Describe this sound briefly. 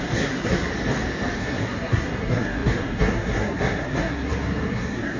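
Intermodal container freight train running past, its wagon wheels clattering rhythmically over the rail joints with a thin steady high whine.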